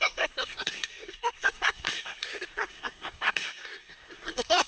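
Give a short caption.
A Chinese consumer firework going off.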